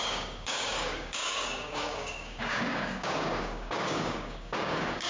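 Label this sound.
tool strikes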